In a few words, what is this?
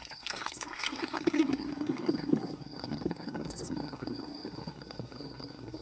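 water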